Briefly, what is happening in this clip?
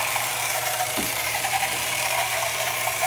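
The 1968 Ideal Motorific toy outboard runs steadily. Its small battery-powered electric motor and gear drive make a constant whirring, rattling buzz, with a few faint ticks here and there.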